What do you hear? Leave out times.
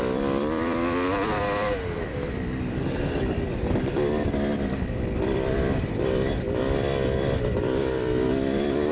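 Yamaha YZ465 two-stroke single-cylinder motocross engine under hard racing throttle, its pitch climbing and dropping over and over as the rider works the throttle and gears.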